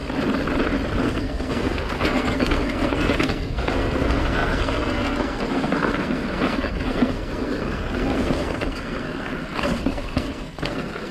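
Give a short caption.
Mountain bike rolling fast down a dirt fire road: tyre noise on loose dirt and wind buffeting the camera's microphone, with occasional sharp knocks from bumps.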